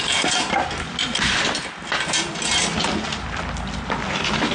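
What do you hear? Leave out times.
Chains and steel hoist gear clinking and clanking as a chain hoist on a steel A-frame gantry is worked. There are scattered sharp metal knocks.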